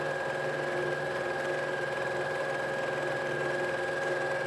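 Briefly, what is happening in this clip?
Janome sewing machine on a quilting frame running steadily without a break, stitching free-motion quilting through the quilt layers: an even motor whine with the needle's fast chatter.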